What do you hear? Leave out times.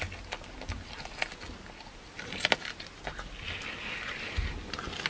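A cat eating raw meat: irregular wet clicks and smacks of teeth and tongue as it chews and licks.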